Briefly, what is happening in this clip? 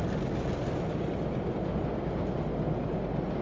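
Long passenger train hauled by DA-class diesel locomotives rolling past on the rails with a steady clatter.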